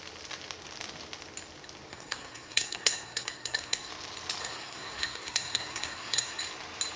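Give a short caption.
Liver and garlic chives stir-frying in oil in a frying pan.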